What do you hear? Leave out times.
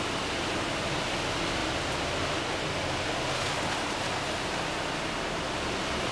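Wet concrete of about a 4 slump churning and sloshing inside a concrete mixer truck's slowly rotating drum, a steady rushing noise, with the truck's engine running low underneath. The drum is turning in the direction that spirals the mix inward to hold it in.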